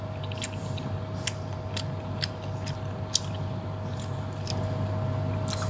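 A metal fork clicking and scraping on a plastic-wrapped plate as it cuts and spears pieces of soft rice noodle roll. The clicks are irregular, the sharpest a little past halfway, over a steady low hum.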